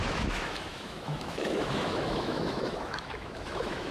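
Small waves washing up the beach in the shallows, swelling twice, with wind buffeting the microphone.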